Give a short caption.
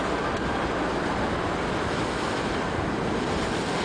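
Wind buffeting the microphone over the rush of water from a cargo barge's bow wave.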